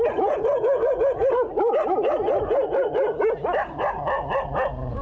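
Several dogs barking fiercely at an approaching stranger: a fast run of about four barks a second, then looser, overlapping barks.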